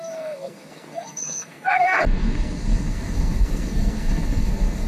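Harnessed Siberian huskies whining and yipping while they wait at the start: a long whine that falls in pitch, then a short yip. About two seconds in, this cuts off sharply to steady wind noise on the camera microphone as the dog sled runs across open snow.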